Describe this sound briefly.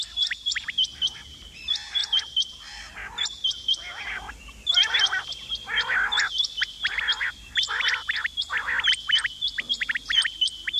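Female quail calling: rapid runs of short, sharp, high chirps repeating throughout, over a thin, steady high note.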